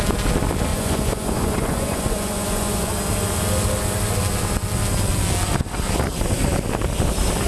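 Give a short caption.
DJI Phantom quadcopter's motors and propellers buzzing steadily, heard up close from the camera it carries. The pitch wavers up and down as the drone changes speed and direction.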